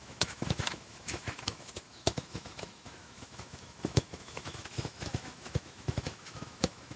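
Soccer balls being kicked and passed by several players on artificial turf: a scatter of irregular dull thuds at different distances, the sharpest about four seconds in.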